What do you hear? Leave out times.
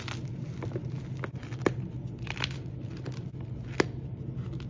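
Hands squeezing and breaking apart dry, crumbly chalky blocks and loose chunks.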